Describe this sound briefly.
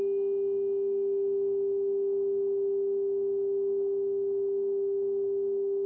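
A Solfeggio-set tuning fork ringing a steady pure tone that slowly fades.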